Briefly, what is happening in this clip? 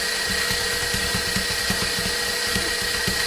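Electric mixer whipping cream and powdered sugar toward stiff peaks.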